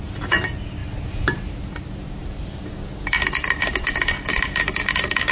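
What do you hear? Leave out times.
Angle grinder grinding steel, a loud steady hiss over the motor's hum.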